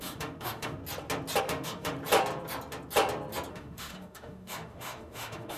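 Socket wrench with a 3/8-inch socket and extension tightening a washer's top-cover bolts from inside the cabinet: a rapid, uneven run of clicks with a few louder knocks.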